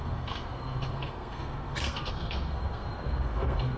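Small clicks and clinks of metal parts being handled as the frunk hinge spring is hooked back on, with a cluster of sharper clicks about two seconds in, over a steady low hum.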